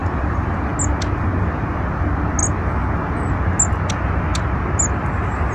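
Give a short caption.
Small songbirds giving many short, high, thin chirps and calls, scattered throughout, over a steady low rumble of background noise.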